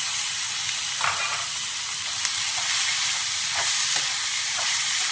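Paneer cubes and chopped capsicum, onion and tomato sizzling in oil in a kadai, with a steady frying hiss. A metal spatula stirs them and scrapes the pan five times.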